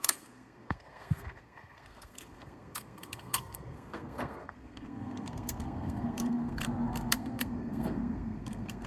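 Metallic clicks and rattles from a Mosin-Nagant 91/30 bolt-action rifle being handled and reloaded at the receiver, coming thicker in the second half. A low hum swells in the background from about halfway through and fades near the end.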